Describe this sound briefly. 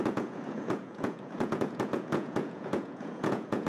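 Fireworks going off in rapid succession.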